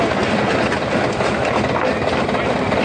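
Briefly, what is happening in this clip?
Belt-driven jaw stone crusher running, its jaws crunching and grinding stones into gravel with a steady mechanical clatter, over the low hum of the engine driving the belt.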